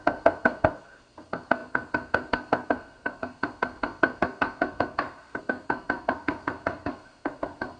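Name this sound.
mallet and chisel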